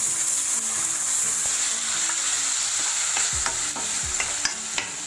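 Ground onion-tomato masala paste sizzling in hot oil and ghee in a metal kadhai while a metal spatula stirs it. The spatula scrapes and clicks against the pan, more often in the second half.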